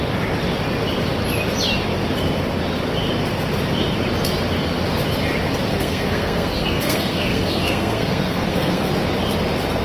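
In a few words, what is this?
birds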